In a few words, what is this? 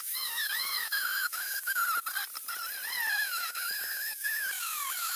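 rotary tool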